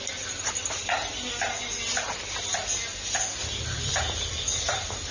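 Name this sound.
footsteps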